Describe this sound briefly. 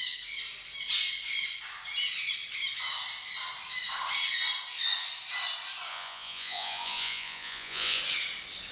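Many caged parrots squawking and chirping over one another in a dense, continuous, high-pitched din, mostly sun conures.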